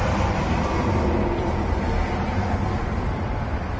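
A steady low hum with a faint hiss over it, with no distinct events.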